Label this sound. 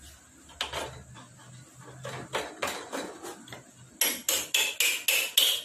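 hammer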